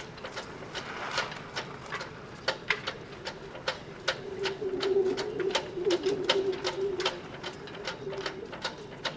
Howling flagpoles, Pirita Harbor Tallinn
flagpoles knocking and howling in the wind on the Pirita Harbor